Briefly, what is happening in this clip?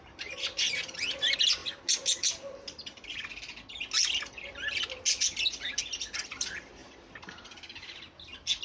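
A flock of caged budgerigars chirping and chattering in quick clusters of short, high calls.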